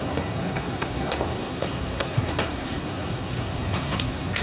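Scattered light clicks and taps of hand-handled parts in a car engine bay, irregular, with the sharpest click near the end, over a low steady background.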